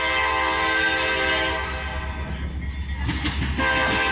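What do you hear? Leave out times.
Freight train passing with its locomotive horn sounding about a dozen long and short blasts, the grade-crossing warning pattern.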